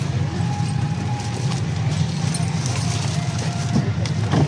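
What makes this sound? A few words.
plastic bag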